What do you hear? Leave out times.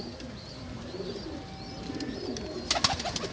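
Domestic pigeons cooing repeatedly in a loft, a low, rolling warble. A few sharp knocks from handling break in.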